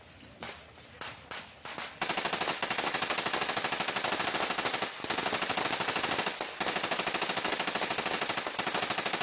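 Gunfire: a few single shots, then sustained rapid automatic fire for about eight seconds with two brief pauses. It cuts off abruptly near the end, leaving a vehicle engine running.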